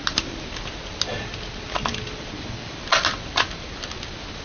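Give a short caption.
Small scattered clicks and taps of a screwdriver working the terminal screw of a plastic DP switch.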